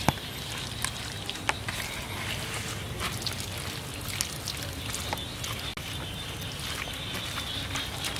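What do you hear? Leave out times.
Hands rubbing chili-garlic paste into raw chicken legs on a lotus leaf: faint soft handling sounds with scattered small clicks.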